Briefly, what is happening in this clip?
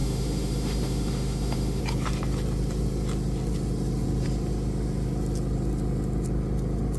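Champion 4650 inverter generator running at a steady engine hum.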